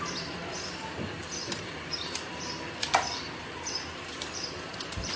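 Green chili being sliced by hand with a kitchen knife over a bowl, with no board: scattered small clicks of the blade, the sharpest about two and a half seconds in. A bird chirps over and over, faint and high, in the background.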